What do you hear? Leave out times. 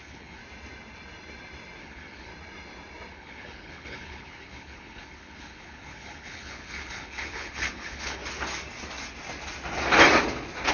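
Freight train of open gondola wagons rolling past.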